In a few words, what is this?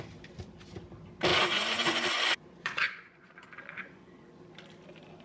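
blender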